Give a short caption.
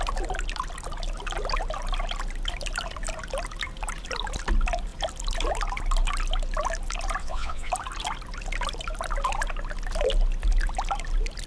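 Continuous bubbling, gurgling water, steady throughout, with a low rumble underneath.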